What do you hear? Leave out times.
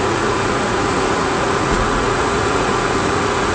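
Steady kitchen background noise.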